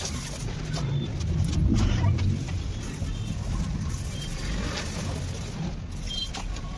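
Steady low rumble of road traffic, with faint scratching of sandpaper rubbed by hand over a scooter's body panel.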